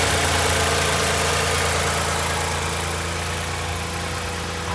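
Toyota Highlander 3.5 L V6 (D-4S) engine idling steadily, shortly after being started. It grows slightly quieter toward the end.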